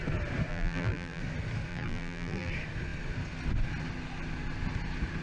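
Muffled scuffs and knocks from hands gripping and climbing a rope cargo net over a steady wind-like rumble, with one heavier thump a little past halfway.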